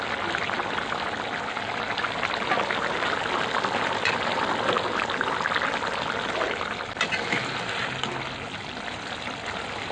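Curry simmering and bubbling steadily in a metal pan on a gas stove while a metal ladle stirs it, with two sharp clicks of the ladle against the pan, one just before the middle and one a few seconds later.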